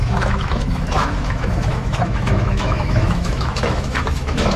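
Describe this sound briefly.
XL Bully dogs eating wet homemade food from bowls hung on a kennel fence.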